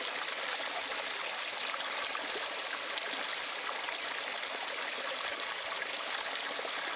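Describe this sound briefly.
Shallow brook babbling steadily, an even rush of running water with no breaks.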